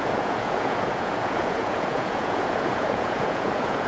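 Fast-flowing stream in full flow after heavy rain, rushing over rocks with a steady, even rush of water.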